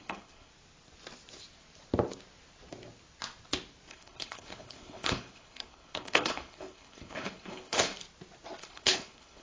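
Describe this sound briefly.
Paper shopping bag and plastic packaging rustling and crinkling in irregular bursts as purchases are unpacked, with scattered light clicks and knocks of clear plastic lidded boxes being handled and pulled apart.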